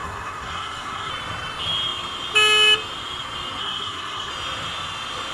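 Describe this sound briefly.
Dense city traffic heard from a slow-moving motorcycle: a steady wash of engine and road noise.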